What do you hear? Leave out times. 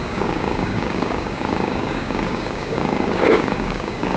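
Domestic cat purring steadily while being stroked, a low, fast, even rumble.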